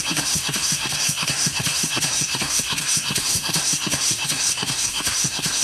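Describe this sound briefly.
Scratch-built four-column vertical model steam engine, single-cylinder with a slide valve, running on compressed air.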